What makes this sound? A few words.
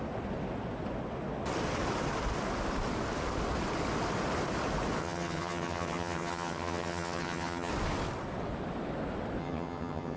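river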